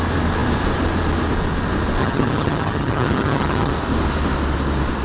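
Motorcycle on the move, engine hum and wind noise on the microphone running steadily, with a brief dropout near the end.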